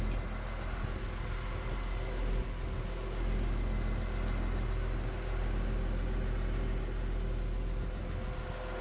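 New Holland RG140B motor grader's diesel engine running steadily, a loud, even low drone.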